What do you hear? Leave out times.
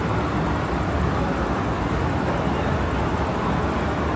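Steady street ambience of road traffic running by, with a constant low rumble.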